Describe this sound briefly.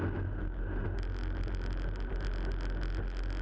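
Jet boat running hard across open water, a loud steady rush of engine, water and wind on the microphone.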